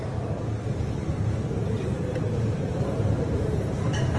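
Steady low rumble of background room noise, with a light metallic clink near the end.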